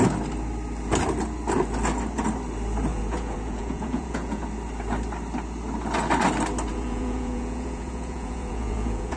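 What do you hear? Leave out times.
Caterpillar backhoe loader's diesel engine running steadily as the rear bucket digs rocky soil, with frequent sharp clanks and knocks.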